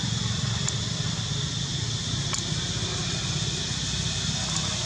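Steady low hum under a constant hiss, with a few faint short clicks.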